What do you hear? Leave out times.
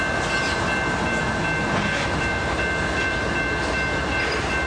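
A CN freight train passing close by: two GE ET44AC diesel locomotives rumble past.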